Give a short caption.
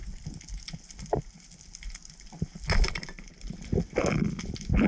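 Underwater water movement and gurgling heard through a diver's camera.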